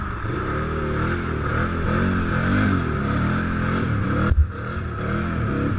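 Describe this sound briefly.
Dirt bike ridden off-road.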